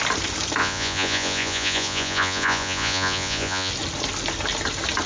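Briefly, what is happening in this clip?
Flour-coated boneless milkfish (bangus) frying in hot oil in a pan: a steady sizzle with scattered sharp pops and clicks.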